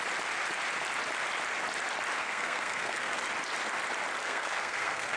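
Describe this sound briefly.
Audience applauding steadily.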